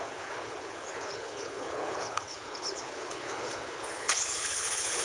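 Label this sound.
car engine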